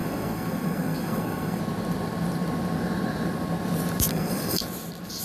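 Two sharp taps about half a second apart, a little after four seconds in, over a steady low hum.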